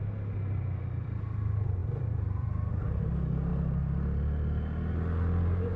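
Motorcycle engine running steadily at low road speed, its pitch lifting slightly about halfway through.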